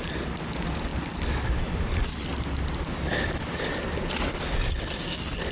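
Fishing reel ratcheting with many short, irregular clicks as a hooked smallmouth bass is fought and reeled in.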